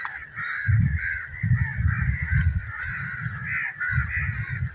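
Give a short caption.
A crowd of birds calling continuously in a dense chatter, over a thin steady high whine.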